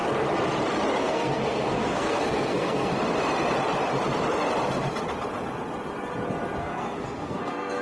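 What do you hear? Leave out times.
Train air horn blowing long blasts as the Iowa Pacific 515 approaches a grade crossing, its chord dropping in pitch as the locomotive passes. The steady rumble and wheel clatter of the passing train follows.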